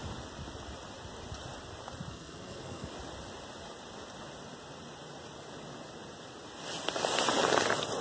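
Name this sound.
plastic bag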